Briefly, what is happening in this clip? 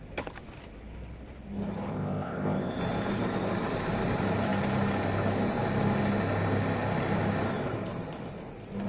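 Belt-driven wire-straightening machine with a small electric motor spinning its straightener rotor while 0.5 mm wire is pulled through. It runs in bursts.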